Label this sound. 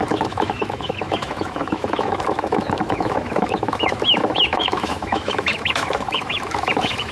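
duckling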